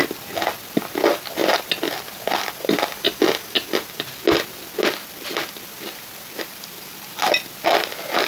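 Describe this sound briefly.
A person biting and chewing grey roasted nakumat, a baked edible clay: a fast, uneven run of crunches.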